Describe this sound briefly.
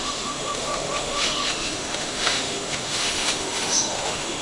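Forest ambience: birds chirping in short calls and rapid trills over a steady high-pitched buzz, with scattered crackling and rustling in dry leaf litter.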